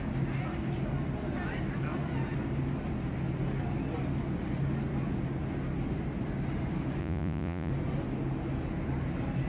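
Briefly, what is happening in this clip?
Moored harbour tour boat's engine running with a steady low hum.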